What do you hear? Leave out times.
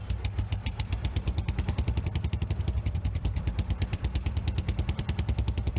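Cub-style motorcycle's single-cylinder engine running through a short open exhaust pipe in quick, even pulses.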